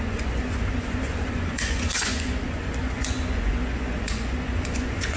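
A handful of small, sharp plastic clicks and snaps from a Sony Ericsson mobile phone being handled as its back battery cover is pried off, over a low steady hum.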